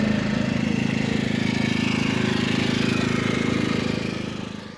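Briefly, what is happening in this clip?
Small portable generator's engine running steadily under load, a constant fast-pulsed drone.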